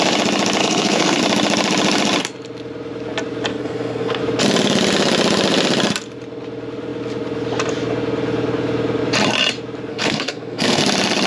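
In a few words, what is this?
impact wrench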